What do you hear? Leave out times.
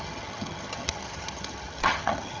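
Four sharp metallic clicks and knocks as a homemade electric igniter's metal tin box, with a toggle switch on its lid, is handled: the switch flicked and the tin knocked down on a table. The last two clicks, close together, are the loudest, over a steady hiss.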